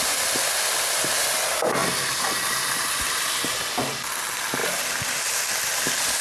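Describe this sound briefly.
Beef burger patties sizzling steadily on a hot griddle plate on a gas grill, with several sharp scrapes and clinks of a metal spatula and cover against the plate.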